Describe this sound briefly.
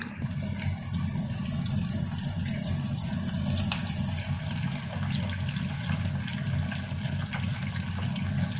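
Pandan-leaf-wrapped chicken pieces deep-frying in a saucepan of hot oil: a steady sizzle with many small scattered crackles.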